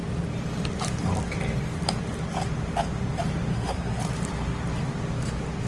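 Knife slicing the breast meat away from a raw duck's carcass on a cutting board: scattered small wet clicks and ticks over a steady low hum.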